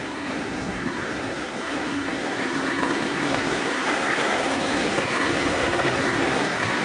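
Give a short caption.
Jouef BB 9201 model electric locomotive running on a layout's track: a steady rolling rush of wheels on rails and motor that grows louder as the train comes closer.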